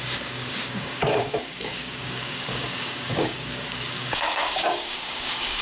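Corned beef hash with onions, potatoes and bell peppers sizzling steadily in a nonstick frying pan over a gas flame, while a spatula stirs it, with a few sharp knocks of the spatula against the pan.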